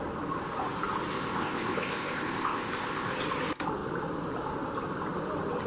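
Steady running and trickling water, like a water feature.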